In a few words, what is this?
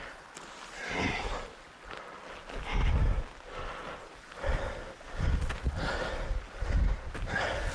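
breathing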